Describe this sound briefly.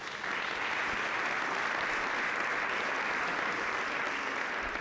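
Small audience applauding.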